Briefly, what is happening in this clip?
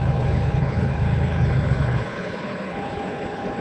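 Jet aircraft running on the apron: a steady high whine over a wash of outdoor noise.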